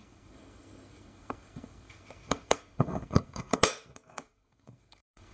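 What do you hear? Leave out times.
An automatic centre punch snapping against aluminium sheet: a string of sharp single clicks as hole positions are marked.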